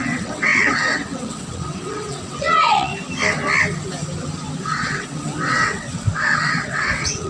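Crows cawing over and over, short harsh calls about once a second.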